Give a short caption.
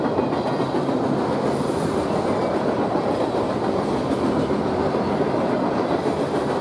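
Freight train cars rolling steadily past, a loud continuous rumble of steel wheels running on the rails.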